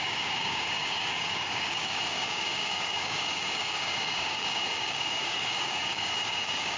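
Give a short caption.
F-86 Sabre's single jet engine running.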